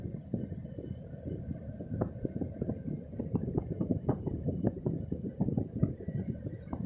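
Wind buffeting the microphone of a camera moving along the road: a dense, irregular rumble of low thumps with nothing much above it.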